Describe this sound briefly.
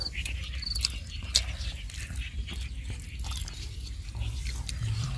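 Outdoor ambience.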